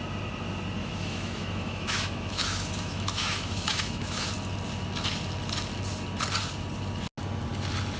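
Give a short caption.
Chicken wings being dredged in dry crumbs.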